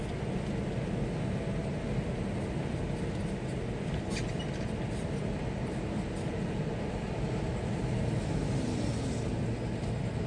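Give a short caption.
Steady low rumble of a vehicle driving at road speed, engine and tyre noise heard from inside the cab.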